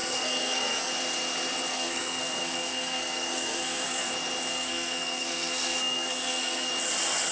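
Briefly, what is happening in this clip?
PowerSmart PS22 electric pressure washer running steadily: a constant motor and pump hum with a thin high tone above it, and the hiss of the water jet striking the shed siding.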